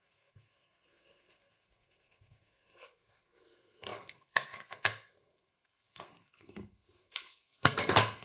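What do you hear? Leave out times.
Ink blending brush rubbed and swirled over cardstock in short scratchy bursts with pauses between them.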